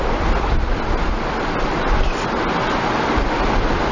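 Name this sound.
noise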